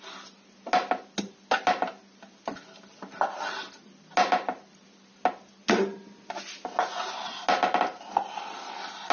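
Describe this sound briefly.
Knife cutting raw chicken breast fillets on a wooden cutting board: irregular sharp taps of the blade against the board, with soft, wet sounds of the raw meat being handled and sliced between them.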